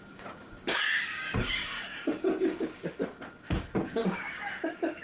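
Men laughing in short bursts, set off by a sudden loud noisy outburst about half a second in, with two sharp thumps.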